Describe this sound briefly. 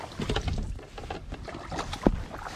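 A hooked bass splashing at the surface beside an inflatable kayak as it is brought to the net, with knocks and rustles of handling against the boat.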